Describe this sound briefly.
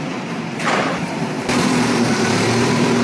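A vehicle engine running steadily, growing louder and quieter, with its level jumping abruptly a few times.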